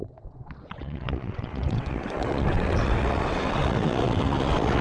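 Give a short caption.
Ocean surf breaking and washing around a wader, with wind buffeting the microphone. The wash swells and fades.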